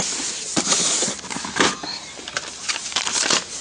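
Boxed and carded craft supplies being handled and shifted about: light rustling of cardboard and plastic packaging with several sharp clicks and knocks, the loudest a little under two seconds in.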